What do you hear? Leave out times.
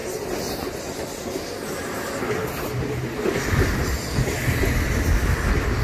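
Odakyu 1000-series electric train pulling out and running away, its wheels clacking over rail joints, with a thin steady wheel squeal that comes and goes.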